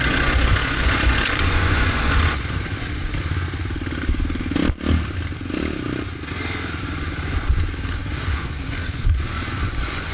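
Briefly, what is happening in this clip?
Off-road dirt bike engine running under way over rough trail, heard from on board the bike, with frequent knocks and rattles from the bumps.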